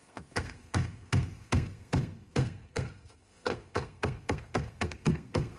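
A gloved hand taps a new rubber upper door weatherstrip seal down onto its track along the top of a Dodge Ram 2500 cab, seating the seal's metal-reinforced clip channel onto the lip. It is a steady run of short, dull taps, about two to three a second, with a brief pause about halfway through.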